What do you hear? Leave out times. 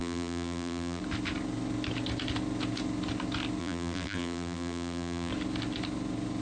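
Computer keyboard keys clicking in short scattered runs as a search is typed.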